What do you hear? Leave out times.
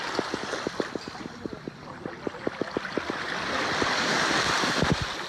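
Shallow seawater sloshing and lapping around wading legs at a boat's stern, with many small splashes and ticks.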